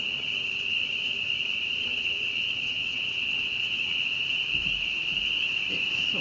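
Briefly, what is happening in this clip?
A dense chorus of small calling animals, heard as one steady high-pitched shrill that never breaks.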